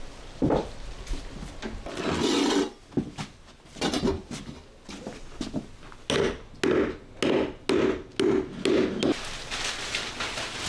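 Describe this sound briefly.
Floor cleanup work: scraping and rubbing on wood.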